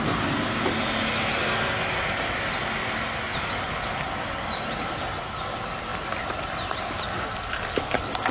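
Footsteps on a stone path, with a cluster of sharp clacks about eight and a half seconds in, over outdoor ambience. A bird repeats short swooping chirps through the middle of the stretch.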